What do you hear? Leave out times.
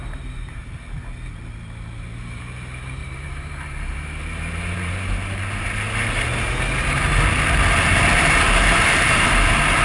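BMW motorcycle engine and wind rush heard from the rider's helmet camera while riding mountain hairpins.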